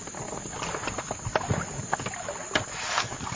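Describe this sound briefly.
Handheld camera being picked up and carried: irregular knocks, bumps and rustles of handling on the microphone, over a steady high hiss.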